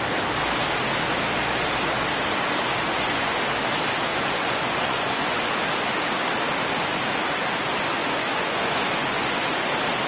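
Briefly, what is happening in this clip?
Steady heavy rain falling and splashing on wet surfaces, an even hiss that neither builds nor eases.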